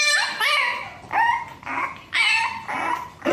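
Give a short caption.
A puppy whining and yipping.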